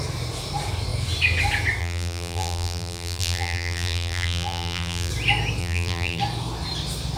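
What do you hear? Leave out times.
Several wild birds chirping and singing.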